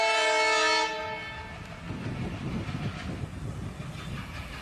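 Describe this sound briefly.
Twin ALCO diesel locomotives running under heavy load, their engines loud and steady with wheels clattering over the rail joints.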